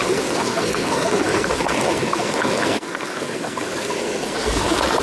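Flowing river water, a steady rush with a few faint ticks.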